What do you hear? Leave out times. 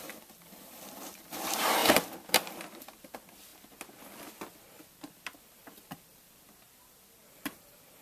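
Cardboard boxes crinkling, scraping and knocking as a cat climbs over and into them, in irregular bursts.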